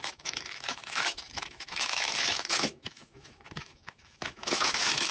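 Crinkling and rustling of clear plastic packaging handled by hand, in two stretches: a short one about two seconds in and a louder, longer one from near the five-second mark, with a few light ticks at the start.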